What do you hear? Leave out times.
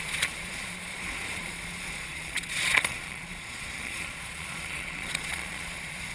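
Jet ski engine running under way, its hum stepping up and down in pitch a few times with the throttle, over a steady rush of wind and spray. A few sharp knocks stand out.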